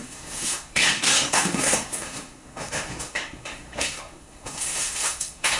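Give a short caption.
Hockey card packs being torn open and their wrappers crinkled, in several short bursts, with clicks and taps of cards being handled.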